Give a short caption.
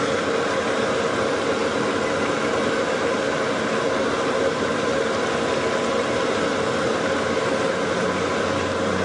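Batter-coated fish pieces deep-frying in a large wok of hot oil over a gas burner: a loud, steady sizzle with a constant rushing noise underneath.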